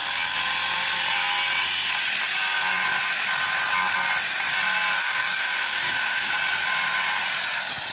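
Angle grinder running at speed with its clamp nut and flange pressed against concrete, grinding off the leftover fragments of a broken cutting disc: a steady high whine over a gritty scraping hiss.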